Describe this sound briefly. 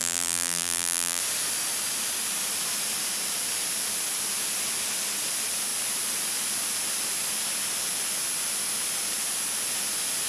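Jet car's turbine engine spooling up.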